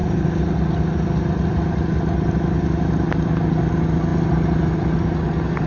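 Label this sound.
ship engine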